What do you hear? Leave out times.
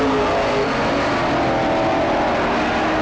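A pack of Mid American stock cars racing around an oval, several engines under power at once, their pitches rising and falling as they pass and lift through the turns.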